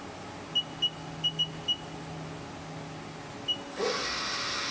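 Six short high beeps from the Haas CNC control's keypad as the spindle is commanded. Then, about four seconds in, the machine's 12,000 RPM inline direct-drive spindle starts up and runs with a steady high whir, on its way to about 4,000 RPM.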